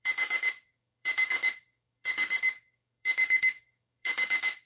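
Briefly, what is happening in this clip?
High-voltage arc from a single-MOSFET flyback driver, modulated by an alarm clock chip-on-board circuit so that the arc sounds the alarm's beeping.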